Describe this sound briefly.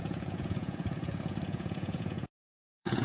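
A small engine running steadily with a fast low chugging.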